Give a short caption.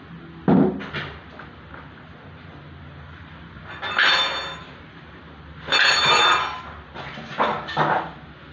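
Metal parts of a floating fish feed machine being handled and fitted by hand: metal-on-metal clanks and clinks. Several louder clanks ring on briefly, with a run of small clicks and taps between them.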